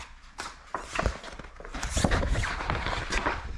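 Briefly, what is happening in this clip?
A large sheet of 3M Shadow Black Camo wrap vinyl rustling and crackling as it is handled over the hood, its printed backing liner peeling back, with irregular sharp crinkles throughout.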